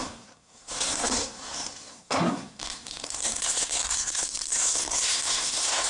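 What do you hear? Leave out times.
Foil wrapper of an Obsidian basketball card pack being torn open and crinkled by hand: a few short rips and rustles.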